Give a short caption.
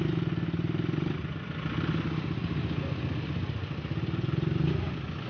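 Several motorcycle and small-vehicle engines running steadily in a queue of traffic.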